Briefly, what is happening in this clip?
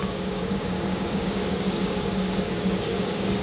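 Steady hum of a running shop-machine motor.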